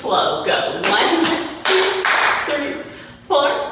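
Hand jive: two sharp hand claps about half a second apart near the middle, over a woman's voice keeping the beat.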